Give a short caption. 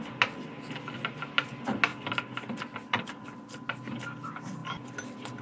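Hands kneading soft, sticky yeast dough in a bowl: irregular sticky slaps and clicks, with occasional sharper knocks against the bowl, over a faint steady hum.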